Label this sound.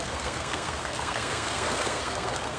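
waves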